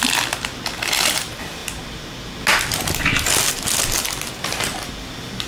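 Thin plastic wrapping crinkling as it is handled, in irregular bursts that come and go over a few seconds.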